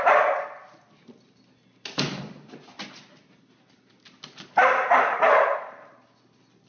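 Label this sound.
dog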